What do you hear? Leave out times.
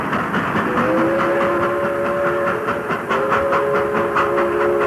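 Steam freight train, hauled by a 2-10-4 'Texas type' locomotive, running past with a steady fast rhythmic beat from the engine and wagons.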